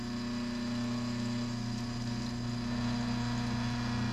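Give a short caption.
Kitchen garbage disposal motor running with a steady hum while it churns a foaming cleaner packet and a trickle of hot water.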